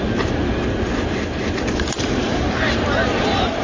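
A single sharp crack of a baseball bat meeting a pitch about two seconds in, the ball fouled off out of play, over a low steady ballpark background.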